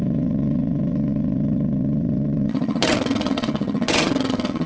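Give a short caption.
Riding lawn tractor's engine running through a homemade dual exhaust with four tailpipe tips, just after its first start.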